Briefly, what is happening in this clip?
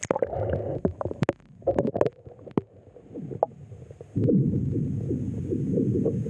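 Muffled water noise through a submerged camera under the ice.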